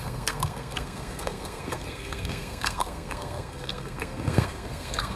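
A person eating close to the microphone: chewing and mouth sounds, with scattered small clicks and scrapes of a metal spoon and fork on a plastic plate as the last of the sauce is scooped up.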